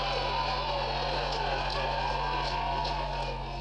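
Rugby crowd cheering with some scattered clapping as a try is scored, a steady wash of noise, heard through a computer's speaker and picked up by a phone.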